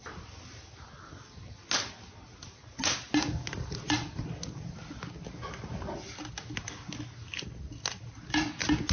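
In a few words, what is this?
pouring water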